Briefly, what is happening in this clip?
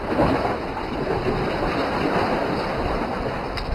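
Small waves washing against a rocky shore, with wind on the microphone.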